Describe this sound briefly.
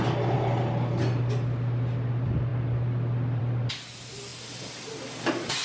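A steady motor hum with a few sharp clanks as a tire is worked onto a wheel on a Coats tire changer.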